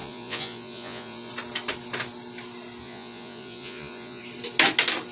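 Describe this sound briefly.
A steady electrical hum with scattered light clicks.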